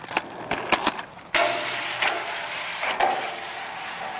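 A few sharp clicks, then from about a second and a half in a sudden, steady rush of inline skate wheels rolling fast over concrete.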